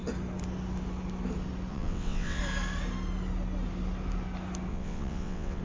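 A small passenger ferry's diesel engine running with a steady low hum and rumble. A brief, higher wavering squeal rises over it about two seconds in.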